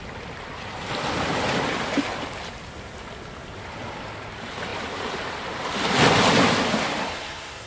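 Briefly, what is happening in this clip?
Ocean waves washing onto a sandy beach.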